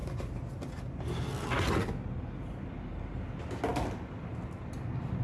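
Camera-box packaging and accessories being handled: a few short scrapes and rustles, about one and a half seconds in and again about three and a half seconds in, over a low steady hum.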